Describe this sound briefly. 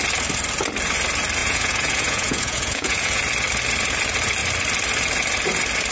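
Chevrolet Onix three-cylinder engine idling, heard from under the car beside the gearbox, as the clutch pedal is let out.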